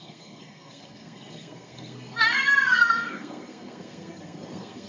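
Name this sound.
cat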